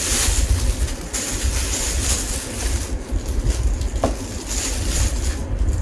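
Plastic carry bag rustling as a wrapped takeaway coffee cup is pulled out and set down on a table. A low rumble runs underneath, and a short squeak comes about three and a half seconds in.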